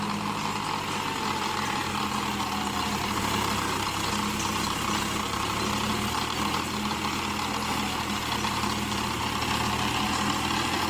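New Holland tractor's diesel engine running steadily under load, driving a rear-mounted rotavator that churns soil and banana-plant debris.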